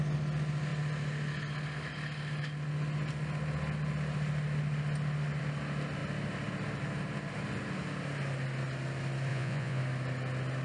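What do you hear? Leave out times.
Tractor-driven Kraffter forestry mulcher shredding brush and branches: a dense, clattering rattle of wood being chewed by the rotor.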